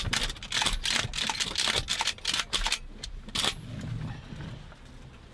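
Close rustling and clicking of clothing and gear being handled right next to the microphone. The handling is dense for about the first three and a half seconds, then dies down.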